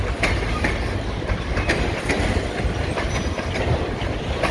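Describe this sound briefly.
Freight cars rolling past close by: steady rolling noise of steel wheels on rail, with repeated clicks and clanks as the wheels cross rail joints.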